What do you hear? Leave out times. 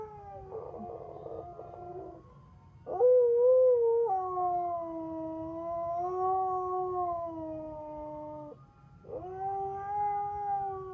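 Siberian husky howling in response to an ice cream truck's tune: three long howls, each sliding a little lower in pitch. The first starts at the opening and trails off.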